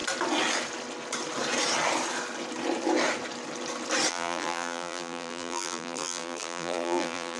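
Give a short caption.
Beef mince simmering in a large aluminium pot, bubbling, while a long metal spoon stirs and scrapes through it with irregular clinks and knocks against the pot. A faint steady hum runs underneath.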